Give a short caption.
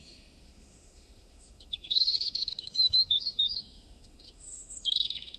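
Birdsong: a row of short high chirps.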